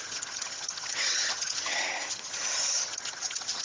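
Dry leaves and loose soil crackling and rustling as a gloved hand sifts through them, with many small scattered clicks and a couple of soft swells of rustling.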